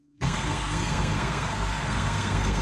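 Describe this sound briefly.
DeWalt cordless reciprocating saw running hard as its blade cuts into the sink's garbage-disposal drain flange. It makes two long steady runs.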